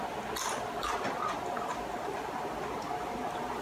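A few faint mouth clicks from a man chewing a piece of rocoto pepper, about half a second and a second in, over quiet room tone with a faint steady hum.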